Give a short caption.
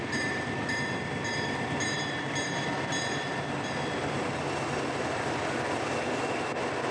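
Diesel freight locomotives rolling past at a grade crossing, engines running and wheels rumbling over the rails, with a thin high wheel squeal.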